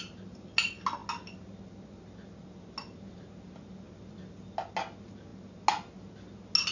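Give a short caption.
Small clicks and clinks, a dozen or so scattered irregularly, some in quick pairs, from maraschino cherries being picked out of a glass jar and set into the plastic tray of a cherry-tomato slicer. A faint steady low hum runs underneath.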